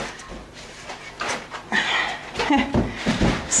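Plastic wrap around a resin printer crinkling and rustling as it is handled, with a few light knocks and a short vocal sound near the end.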